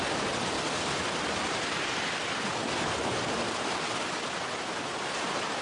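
Ocean surf washing against the shore: a steady rush of water that swells slightly and eases.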